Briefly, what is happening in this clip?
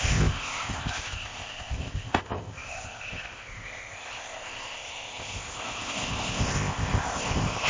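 Electric brushless RC car driving hard on sand, its motor whine rising and falling in pitch as it speeds up and slows.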